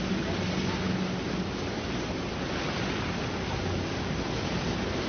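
Steady wind and water noise with the low hum of a boat motor, which fades over the first couple of seconds.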